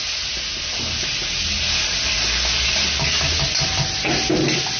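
Thin lumpia-wrapper batter sizzling in a hot nonstick frying pan over a gas burner, a steady hiss. A few sharp clicks and knocks, a metal ladle against the pan and pot of batter, come between about two and a half and four and a half seconds in.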